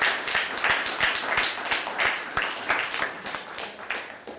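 An audience applauding with dense clapping that thins and fades out near the end.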